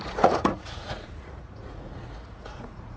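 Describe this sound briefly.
Handling clatter of a cassette storage rack with wooden sides and plastic cassette drawers.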